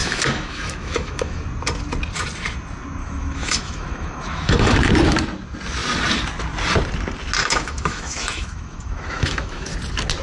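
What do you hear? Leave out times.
Scattered small clicks and knocks of a tape measure and hand tools being handled on a workbench while measuring and marking.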